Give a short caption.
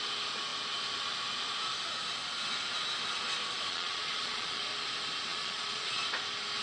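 Large vertical sawmill band saw running steadily and ripping a hardwood log lengthwise, a constant loud whine and rasp of the blade cutting through the wood.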